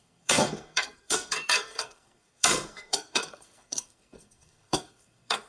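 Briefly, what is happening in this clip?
A hammer striking a flat chisel wedged into the seam between an electric motor's end bell and its frame: about a dozen sharp, ringing metal-on-metal strikes in irregular groups.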